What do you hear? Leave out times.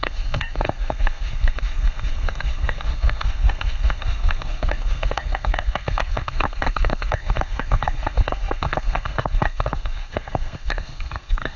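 A dog walking on a concrete sidewalk with a GoPro strapped to its back: a rapid, uneven run of clicks and knocks from its steps and the camera mount jostling with each stride, over a low rumble of handling noise.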